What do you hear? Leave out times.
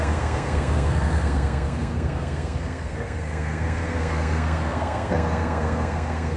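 Deep, steady drone of a heavy diesel engine running at low revs, with swells of tyre noise as cars pass on a wet street.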